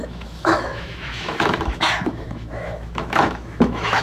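Clear plastic storage tote knocking, scraping and flexing as a boy climbs into it and squeezes himself inside, with several separate sharp knocks.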